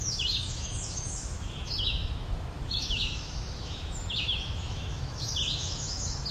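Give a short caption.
A chorus of many songbirds chirping and singing without pause: short, quick high notes overlapping one another, over a steady low rumble.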